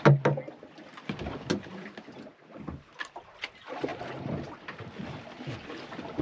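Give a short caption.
Fishing boat at sea: wash of water and wind with irregular knocks and clunks.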